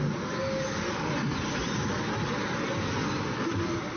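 Electric 1/10-scale 2WD RC buggies with 17.5-turn brushless motors racing on a carpet track: faint high motor whines rising and falling as the cars accelerate and slow, over a steady wash of running noise with scattered low knocks.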